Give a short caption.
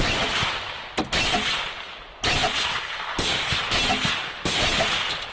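Rapid rifle fire from two shooters: a dozen or more loud shots in quick succession, each trailing off in an echo.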